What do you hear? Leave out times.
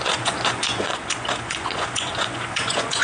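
Close-up crunching and chewing of raw cucumber.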